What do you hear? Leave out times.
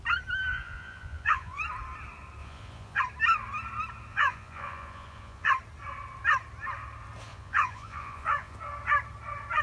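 A flock of geese honking.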